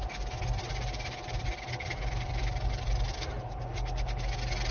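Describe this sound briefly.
Cast resin lure part being hand-sanded with a small piece of sandpaper: quick, irregular scratchy rubbing strokes, over a steady background hum.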